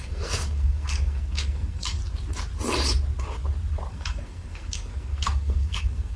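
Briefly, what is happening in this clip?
Close-miked chewing and biting of a man eating rice and curry by hand, with frequent wet mouth clicks through the whole stretch. A steady low hum sits underneath.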